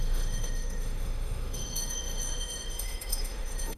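Many small bells ringing together in a horror-film soundtrack, clear high tones over a low rumble. More ringing joins about two seconds in, and it all cuts off suddenly at the end.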